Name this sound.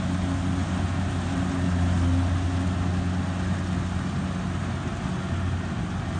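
combine harvester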